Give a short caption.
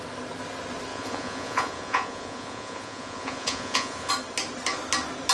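Wooden spatula stirring chicken and shiitake mushrooms in broth in a stainless steel wok, knocking against the pan.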